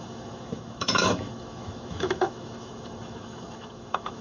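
Small metallic clicks and clatter of hand tools being handled over an amplifier circuit board, the loudest a brief rattle about a second in, with a few sharp clicks near the end as flush cutters close on the soldered component leads.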